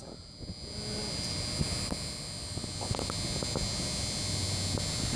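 Steady low hum with a few faint clicks over it.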